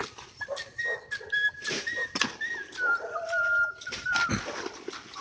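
Small hand hoe chopping and scraping into damp soil and leaf litter, a series of short knocks and scrapes, over a thin, wavering high whistle-like tone that stops about four seconds in.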